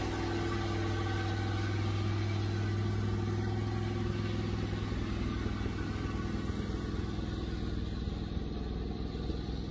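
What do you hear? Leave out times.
Diesel engine of a loaded logging truck running as it comes down a dirt track.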